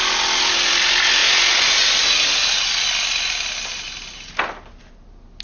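Electric jigsaw cutting through a laminate floorboard, the blade running steadily for about four seconds and then winding down. Two light knocks follow near the end.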